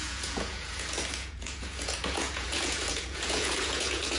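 Rustling of a cordless cellular shade's pleated fabric, with a few light clicks from its headrail and bracket, as the shade is handled and drawn down.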